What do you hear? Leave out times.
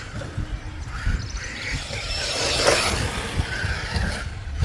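Team Associated RC10 electric buggy running laps on a dirt track: the motor and six-gear transmission whine through its aluminium chassis, swelling and fading as it accelerates and passes, over the hiss of the tyres on dirt. A few sharp knocks from landings and hits come through along the way.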